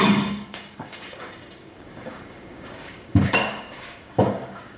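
Several sharp metallic clinks and knocks, some followed by a short high ringing, as tools and suspension hardware are handled while the front shock absorber's lower mounting bolt comes out. A quick run of them comes in the first two seconds, then three more about halfway through.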